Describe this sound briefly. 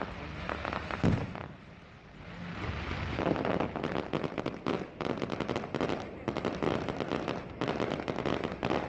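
Fireworks display: aerial shells bursting in a rapid string of bangs.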